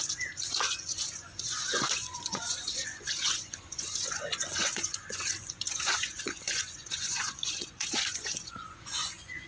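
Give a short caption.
Raw beef pieces being squished, turned and slapped by hand on a steel plate: irregular wet squelches and smacks.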